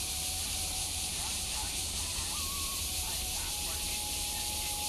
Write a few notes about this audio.
Many elderly people doing exercise in the park, Bird calls, Cicadas cry, Traffic Sound